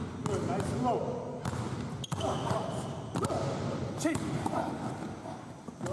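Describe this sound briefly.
Basketball dribbled hard on a hardwood gym floor, a run of sharp bounces, with voices talking in between.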